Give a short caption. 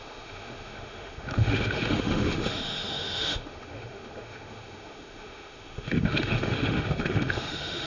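Scuba diver breathing through a regulator underwater.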